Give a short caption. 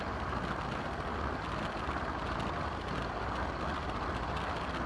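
Steady running noise of a garden-railway train heard from a camera riding on board: an even rolling hiss and rumble of wheels on the track, without a break.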